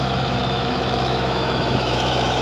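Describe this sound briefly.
Tractor diesel engines running hard under load across several edited shots.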